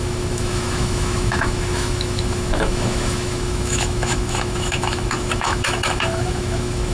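Small plastic clicks and taps from handling and unscrewing the cap of a loose eyeshadow pigment jar, bunched in a quick cluster about four and a half to six seconds in, over a faint steady hum.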